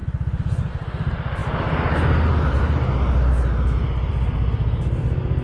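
Yamaha Crypton T110 small single-cylinder four-stroke motorcycle engine running steadily under way, a fast even pulsing. A rush of wind or road noise swells in the middle and eases off again.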